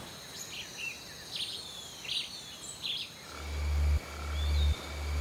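Rainforest ambience: birds chirping in short calls over a steady high insect-like drone. About halfway through, a deep, regular throbbing pulse sets in, about one beat every three-quarters of a second. Each beat swells and then stops sharply, and the pulse becomes the loudest sound.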